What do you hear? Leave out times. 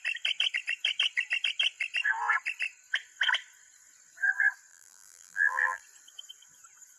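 Recorded quail calls played through a battery-powered quail caller's loudspeaker.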